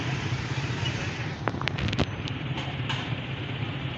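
Steady rumble of road traffic, with a few light clicks like a knife tapping on plates or a bowl about two seconds in.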